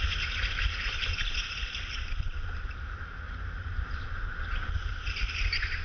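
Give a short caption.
Go-kart running flat out, a steady whine over low rumble.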